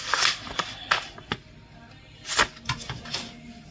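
A handful of separate light taps and clicks of small craft items and paper being handled on a wooden desk during a search for a brush, the sharpest about half a second and a second in.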